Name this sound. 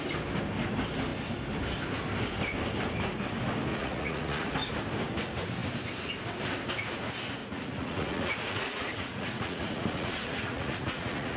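freight train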